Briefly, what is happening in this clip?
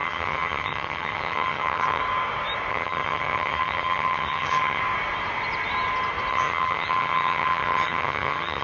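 Aircraft turbine engines running at low power on the ground: a steady rushing noise with a high, steady whine over it.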